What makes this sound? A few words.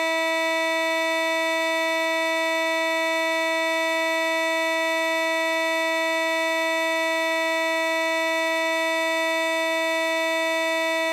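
fire alarm horn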